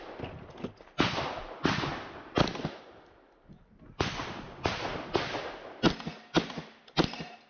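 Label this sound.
gunshot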